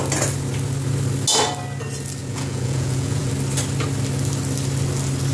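Two sharp metal clinks, about half a second and one and a half seconds in, the second ringing briefly, as a steel utensil knocks against the ghee bowl or pan while parathas cook on the tawas. A steady low hum runs underneath.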